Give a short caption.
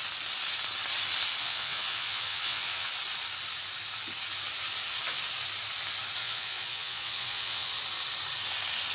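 Ground beef sizzling as it fries in hot oil with garlic and chili in a nonstick pan, stirred with a spatula.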